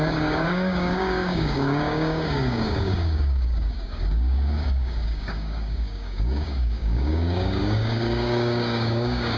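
Lifted Toyota pickup's engine revving hard as it crawls through a deep rut, the pitch climbing and then falling away twice. Between the two pushes it drops back to a low rumble.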